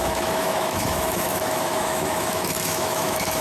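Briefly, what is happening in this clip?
Vacuum cleaner running with its crevice tool pushed into carpet, sucking up sand, lint and glitter: a steady motor rush with a constant whistle, broken by irregular crackles of grit and small debris rattling up the nozzle.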